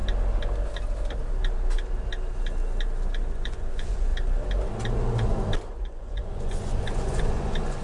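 Inside the cab of a Fiat Ducato-based motorhome on the move: the diesel engine and road rumble run steadily under an even ticking of the turn indicator, about four ticks a second. The engine pulls harder for a moment about four and a half seconds in, then eases off.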